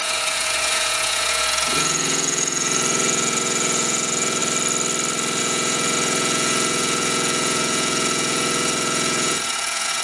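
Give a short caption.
Mini milling machine running steadily while its Arduino-controlled stepper motors drive the automatic passes of an end mill cutting the flats of a small hexagon.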